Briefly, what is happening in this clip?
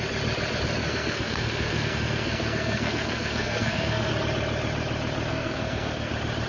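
Diesel engine of a Ford Ranger 3.2 TDCi idling steadily, an even low hum with no change in speed.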